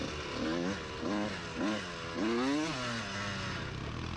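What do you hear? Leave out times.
Dirt bike engine heard close from on board, revving up and dropping back again and again as the bike is ridden.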